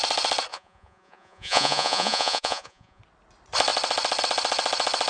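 Ares M60 airsoft electric light machine gun firing full-auto in three bursts, a rapid, even, loud clatter. The first burst stops just under half a second in, the second lasts about a second, and the third starts near the end and is still going.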